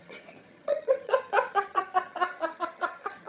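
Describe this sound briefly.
A person laughing hard in two long fits of quick, rhythmic 'ha-ha' bursts.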